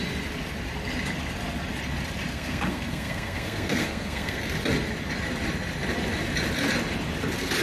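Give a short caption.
Freight train of open-top gondola wagons rolling past, with a steady rumble and sharp wheel clacks over the rail joints.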